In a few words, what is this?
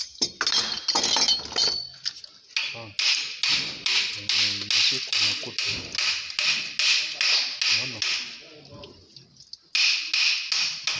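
metal tapping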